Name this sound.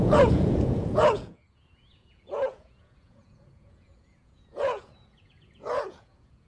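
dog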